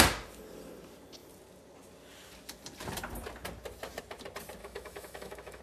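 Stainless-steel French-door refrigerator door pulled open with a sharp thump just after the start. From about three seconds in there is a run of quick light clicks and rattles.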